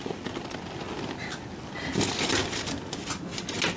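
Pen or pencil writing on a paper test at a table: low scratching and paper handling, with a few sharp taps in the second half.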